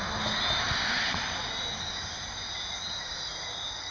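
Night-time outdoor ambience: insects singing in steady high tones over a low, even background rumble, with a single sharp click about one and a half seconds in.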